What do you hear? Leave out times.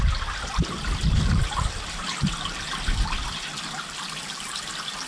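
Garden pond fountain splashing and trickling onto the water surface, a steady fine splashing hiss.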